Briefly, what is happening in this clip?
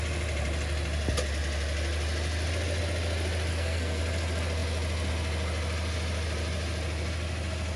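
Komatsu bulldozer's diesel engine running steadily with a deep drone.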